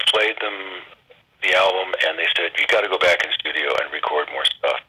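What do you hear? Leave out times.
Speech only: people talking in an interview.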